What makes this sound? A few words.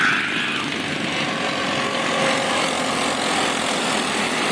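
go-kart engine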